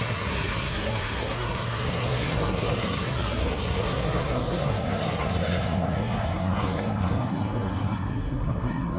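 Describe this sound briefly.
Tomahawk cruise missiles launching one after another from a destroyer's vertical launch cells: the solid-rocket booster's loud, steady rushing noise, with a slow sweeping, phasing quality as the missile climbs away.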